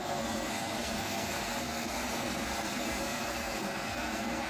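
Ground fountain firework (anar) spraying sparks: a loud, steady rushing hiss.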